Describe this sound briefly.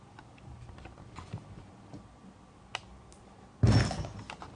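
Cat playing with a feather wand toy on a bedspread: scattered rustles and light clicks from the toy and the cat's paws on the bedding.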